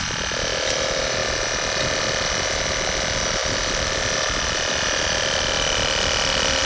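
Small battery air pump humming steadily, with air bubbling through the water in a styrofoam cooler of live fish.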